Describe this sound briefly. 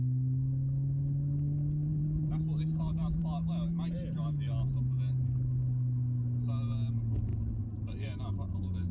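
Toyota Corolla T Sport's petrol engine heard from inside the cabin, its note climbing steadily as the car accelerates.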